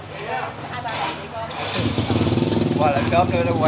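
A motorbike engine runs close by, coming in loudly about halfway through and holding steady, with voices talking over it.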